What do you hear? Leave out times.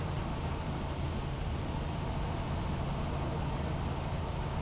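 Helicopter in flight: a steady, unbroken drone with a strong low hum.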